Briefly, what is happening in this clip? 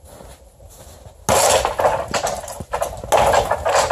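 An axe chopping into a dead leaning tree trunk.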